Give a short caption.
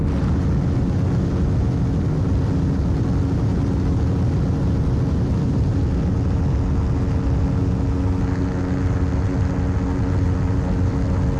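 Ultralight aircraft's engine and propeller running steadily at constant pitch, with no change in power.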